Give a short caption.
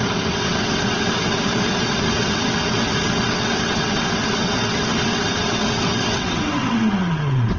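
Countertop food processor motor switched on high, blending a thick paste.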